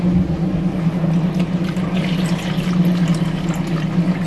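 Water being drained off soaked couscous, trickling from a plastic bowl into a small bowl. A steady low hum runs underneath.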